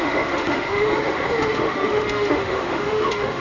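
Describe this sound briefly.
Tinplate toy trains running on metal track.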